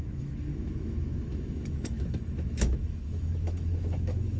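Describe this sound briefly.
Car engine idling with a steady low rumble, heard from inside the cabin.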